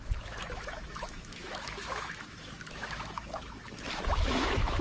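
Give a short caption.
Small waves lapping faintly at the lake's edge.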